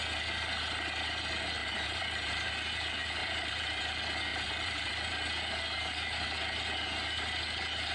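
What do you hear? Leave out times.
Truck-mounted borewell drilling rig running steadily: its engine and compressed-air down-the-hole hammer at work while air blows water and slurry up out of the bore.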